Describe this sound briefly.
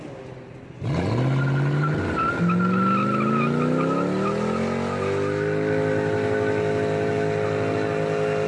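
Lexus LS 400's V8 doing a burnout: a low rumble.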